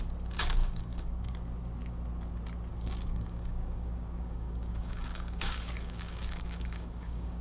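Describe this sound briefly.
Foil trading-card pack wrappers crinkling and tearing open in irregular bursts.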